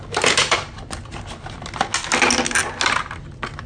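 Plastic toy molds in a clear plastic pack rattling and clattering as they are shaken and tipped out of a cardboard box onto a table: a short burst about half a second in, then a longer clatter from about two to three seconds.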